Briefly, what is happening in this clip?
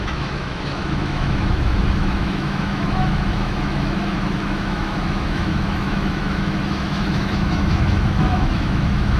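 Motorbike engines idling and pulling away at close range, a steady low rumble.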